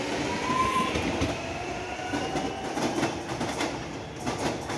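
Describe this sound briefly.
Alstom X'Trapolis 100 electric train pulling away from a station: a steady electrical hum with a couple of short hisses.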